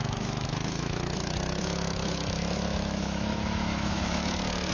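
Minibike's small Predator single-cylinder engine running at steady high revs as the bike slides around in the snow.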